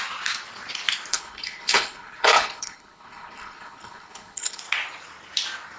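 Plastic pouch crinkling and crackling as it is squeezed and worked by hand to push out sticky gulkand. The crackles come in quick short snaps, the two loudest about one and a half and two and a half seconds in, then fewer and fainter.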